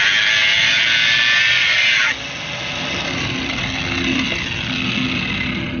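Power tool cutting through the bell housing of a Nissan CD009 six-speed transmission. It makes a loud, steady grinding for about two seconds, then drops to a quieter, lighter cut and stops shortly before the end as the cut is finished.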